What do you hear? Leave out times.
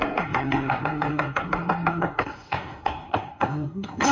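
Chef's knife chopping dry pet kibble on a wooden cutting board.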